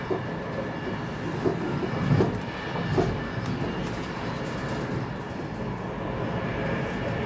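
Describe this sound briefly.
X10 electric commuter train heard from inside the carriage, running at speed.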